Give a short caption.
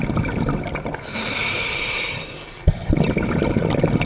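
A scuba diver breathing through a regulator underwater.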